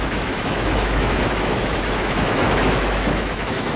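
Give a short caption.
A long string of Chinese firecrackers going off in a dense, continuous crackle.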